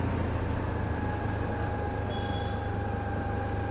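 Steady ride noise from a Honda Activa 6G scooter under way on the highway: a low, even rumble of engine, road and wind, with a faint steady tone above it.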